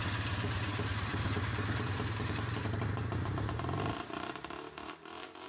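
A 500cc two-stroke Ski-Doo snowmobile engine in a home-built off-road buggy running steadily at raised revs, then dropping back to a quieter, uneven idle about four seconds in.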